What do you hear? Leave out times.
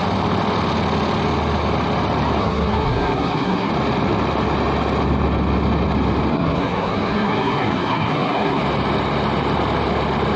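Single-engine aerobatic propeller plane flying overhead.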